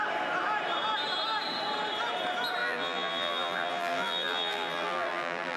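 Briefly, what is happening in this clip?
Loud, steady din of a crowded wrestling tournament hall: many voices of spectators and coaches talking and shouting over each other, with brief high-pitched tones now and then.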